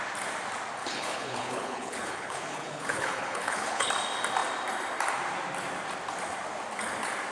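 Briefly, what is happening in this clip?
Table tennis rally: the ball clicking sharply off the bats and the table in quick, irregular succession.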